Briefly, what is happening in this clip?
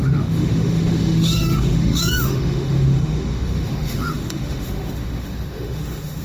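A young kitten meowing.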